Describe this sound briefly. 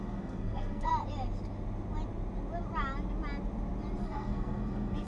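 Steady low drone of a car's engine and tyres heard inside the moving car's cabin.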